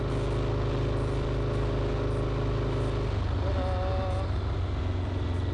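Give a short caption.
Motorcycle engine running under way through city traffic with wind noise, its pitch rising and falling as the bike speeds up and slows.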